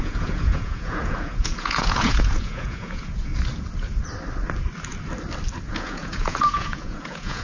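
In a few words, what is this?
footsteps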